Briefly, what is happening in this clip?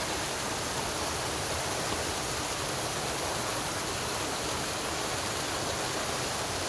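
Steady rushing noise of water.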